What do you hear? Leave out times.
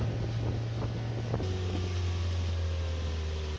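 Small outboard motor on an inflatable dinghy running at a steady speed.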